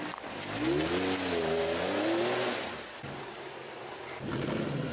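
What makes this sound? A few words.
car engine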